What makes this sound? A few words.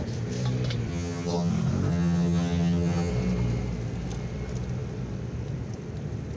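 vehicle engine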